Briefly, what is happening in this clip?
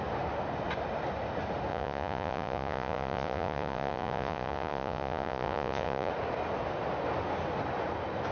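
Railway oil tank wagons rolling across a girder bridge: a loud, steady rumble of wheels on rail with occasional faint wheel clicks.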